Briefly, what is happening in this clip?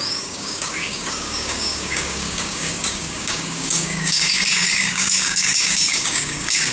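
Metal clinks and taps from the parts of a welded metal-tube bird perch being handled and fitted together.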